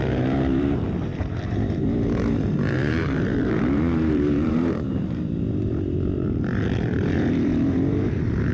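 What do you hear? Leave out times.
Motocross bike engine heard from on board while racing.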